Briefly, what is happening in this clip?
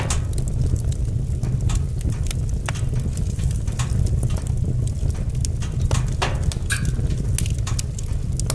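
Wood fire burning.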